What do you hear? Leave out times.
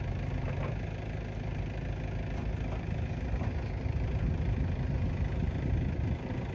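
Diesel engines of a JCB 3DX Plus backhoe loader and a tractor running steadily while the backhoe digs rubble and loads it into the tractor's trolley.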